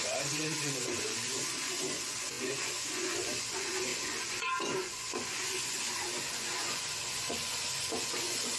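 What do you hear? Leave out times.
Masala sizzling in an aluminium pot while a metal ladle stirs and scrapes it, knocking sharply against the pot a few times.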